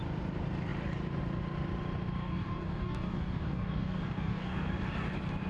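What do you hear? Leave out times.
Steady engine hum and road and wind noise of a moving vehicle, heard from on board while it rides along at an even speed.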